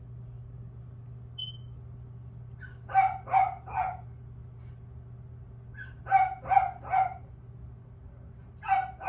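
A dog barking in short bursts: three quick barks, then three more, then two near the end.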